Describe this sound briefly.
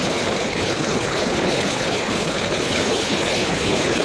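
Suzuki Bandit motorcycle cruising at steady highway speed, heard from a bike-mounted camera: a constant rush of wind, engine and road noise that does not change.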